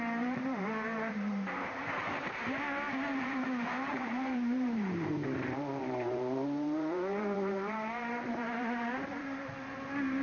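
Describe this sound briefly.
Renault Clio Maxi Kit Car rally car's two-litre four-cylinder engine at full throttle, revving up through the gears with its pitch climbing and dropping back at each shift.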